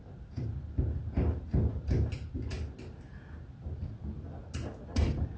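Light clicks and small knocks of hands and a tool working a brass compression fitting on a lubrication manifold, an irregular run of ticks in the first half and two sharper clicks about four and a half seconds in.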